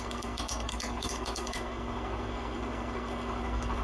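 Quick sharp clicks and taps of long acrylic nails and fingers handling a plastic acrylic-powder jar, for about the first two seconds; after that only a low steady hum.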